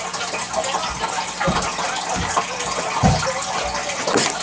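A person moving about right next to the phone: a few soft thumps and a sharp knock about four seconds in, followed by a smaller click, over a steady rushing hiss.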